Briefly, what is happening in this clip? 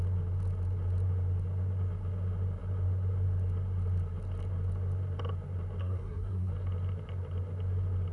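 Small motorboat's engine running under way, a steady low drone with water rushing past the hull.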